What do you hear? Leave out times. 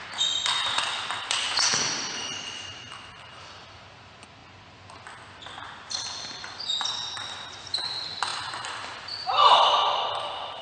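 Table tennis rallies: quick runs of sharp ball clicks off bats and table, each with a brief ringing ping in the hall, in two points separated by a pause.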